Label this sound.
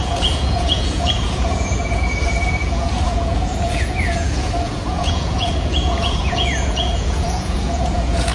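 birds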